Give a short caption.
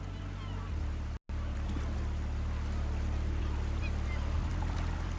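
River rapids and a waterfall rushing steadily, over a low steady drone.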